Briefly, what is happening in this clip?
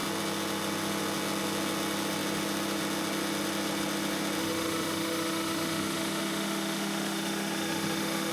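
Microwave oven running with a steady hum, which cuts off abruptly as the timer reaches zero.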